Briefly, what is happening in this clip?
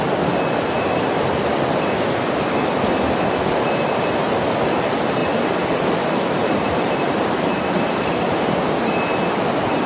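Steady, even rush of a mountain river's water flowing over rocks.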